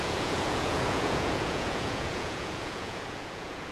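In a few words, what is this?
ocean waves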